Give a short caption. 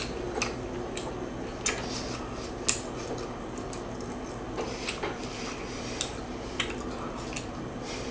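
Person eating close to the microphone: wet chewing and lip-smacking clicks, scattered irregularly, with now and then a light clink of cutlery, over a steady low hum.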